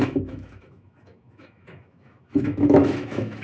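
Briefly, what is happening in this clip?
A tight-fitting foamcore insert scraping and rubbing against the sides of a metal toolchest drawer as it is pushed and worked into place, with a few knocks. It goes in two spells.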